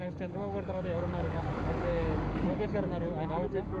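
A heavy lorry driving past close by. Its engine and tyre noise builds to its loudest about two seconds in, then fades.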